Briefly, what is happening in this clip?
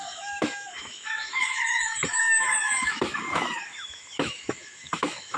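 A machete chopping into a felled oil palm trunk: a series of sharp, irregular strikes.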